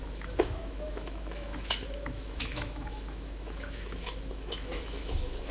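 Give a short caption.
Close-up eating sounds: chewing and crunching mouthfuls of rice, fried small prawns and curry eaten by hand, with many short sharp clicks and crackles scattered throughout.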